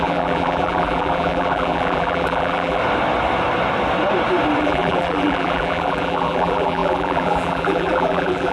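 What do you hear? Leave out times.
Toulouse metro VAL 206 rubber-tyred train running through a tunnel at steady speed: a continuous rolling noise with a steady motor whine.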